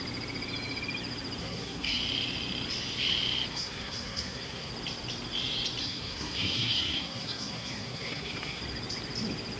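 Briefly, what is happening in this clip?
Outdoor nature ambience: a steady high-pitched insect trill throughout, with scattered bird chirps and short whistled calls, over a faint low hum.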